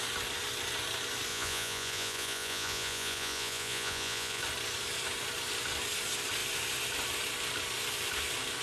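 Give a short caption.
Metal lathe running with a steady hum while dry 800-grit sandpaper is held against the spinning metal shaft, giving a continuous even hiss as the shaft is polished smooth.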